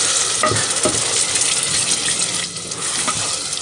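Onion and spice paste, loosened with a little water, sizzling in a steel saucepan, the sizzle thinning out about two-thirds of the way through. A wooden spoon stirring it knocks against the pan a few times.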